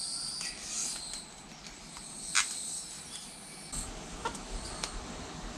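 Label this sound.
insects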